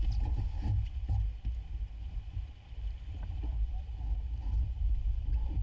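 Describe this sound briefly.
Fast river water rushing around an inflatable raft, heard as a loud, unsteady low rumble with a faint hiss above it. A few light knocks sound now and then.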